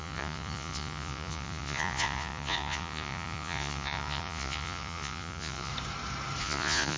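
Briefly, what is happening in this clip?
Hands taking apart a BYINTEK BT96 projector.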